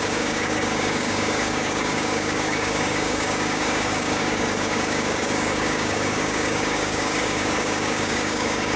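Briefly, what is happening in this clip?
Abrasive blasting in a sandblast cabinet: a steady hiss of air and grit from a ceramic nozzle striking the sheet-steel parts of a Dietz kerosene lantern, over a steady machine hum.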